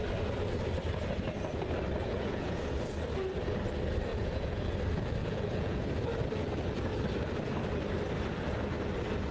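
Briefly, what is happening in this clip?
Freight cars of a long CSX train rolling past at speed: steady rolling noise of steel wheels on rail.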